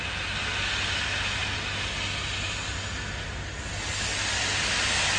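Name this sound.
steam locomotive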